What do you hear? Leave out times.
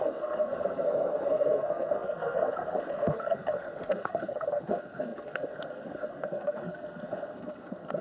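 Water heard from under the surface.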